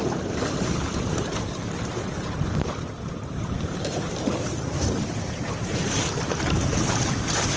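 Wind buffeting the microphone on a small sailboat under way, with water rushing and splashing against the hull; the hiss of the water grows stronger in the second half.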